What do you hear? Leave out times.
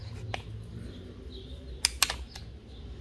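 Irregular small metallic clicks from the action of a Colt Peacemaker (Single Action Army) replica airgun revolver being worked by hand: the cylinder clicking round and the hammer being cocked. A few sharper snaps stand out.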